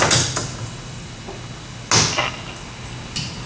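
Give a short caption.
Handling noises: a handful of scattered sharp clicks and knocks over a faint low steady hum, with no piano notes played.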